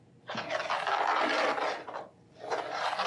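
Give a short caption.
Large compass with an extension bar being swung around its centre point on a plywood blank.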